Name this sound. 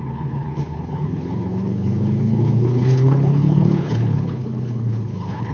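car engine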